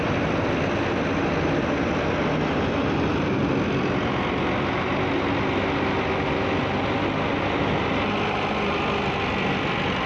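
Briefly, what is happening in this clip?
Massey Ferguson 265 tractor's three-cylinder diesel engine running steadily under load, driving a wheat thresher through its PTO shaft, with the thresher's drum and fan running as wheat sheaves are fed in. The sound holds constant throughout.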